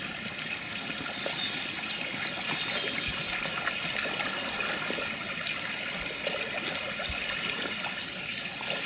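Shallow river running over stones: a steady trickle and babble of moving water, with a few faint small clicks scattered through it.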